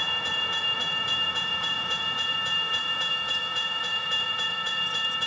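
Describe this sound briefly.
Railroad grade-crossing bell ringing rapidly and steadily as the crossing activates for an approaching train.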